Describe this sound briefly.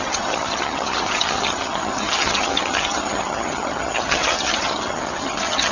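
Water pouring from a bamboo tube and splashing onto raw frogs and melon pieces on banana leaves: a steady trickle.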